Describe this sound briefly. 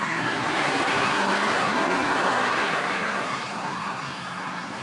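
A passing vehicle.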